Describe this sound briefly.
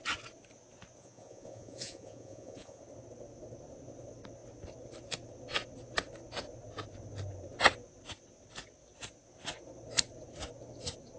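Glossy slime worked by hand, crackling and popping in clustered bursts as it is pressed and stretched.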